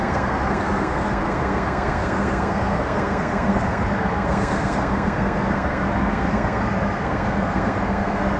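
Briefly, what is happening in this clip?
Steady airliner cabin noise: an even rush of engine and air noise with a constant low hum.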